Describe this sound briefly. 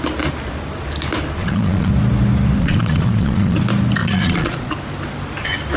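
A person chewing a mouthful of lomi noodles, with light clicks of a metal fork against a glass bowl now and then, over a low steady hum.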